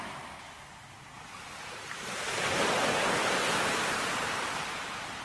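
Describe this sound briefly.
Surf washing onto a sandy beach, rising and falling in several slow swells, with some wind on the microphone.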